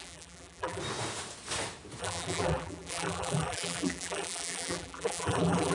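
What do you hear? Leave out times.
A puppy pushing and mouthing an ice cube on a wooden floor: a run of scrapes, clicks and knocks.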